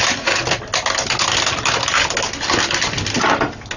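Stiff parchment paper crinkling and crackling as it is held up around a cake tin while thick cake batter is tipped into it from a bowl, dying down near the end.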